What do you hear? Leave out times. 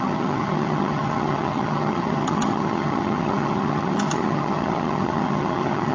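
Stepper motors on a Sherline CNC mill giving a steady hum of several fixed tones while driving the table on a very slow feed move. A few sharp clicks are scattered through it.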